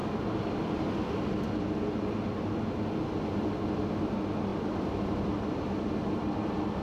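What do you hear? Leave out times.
Steady road and engine noise of a car at highway speed, heard inside the cabin, with a low hum and a faint thin whine.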